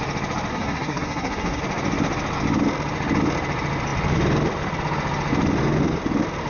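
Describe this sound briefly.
Go-kart engines idling steadily.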